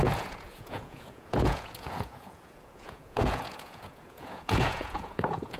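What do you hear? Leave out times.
Axe chopping into a dead log.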